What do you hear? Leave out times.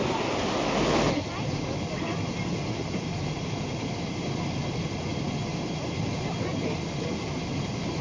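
A ski boat's engine running hard while towing two skiers, with water rushing behind it.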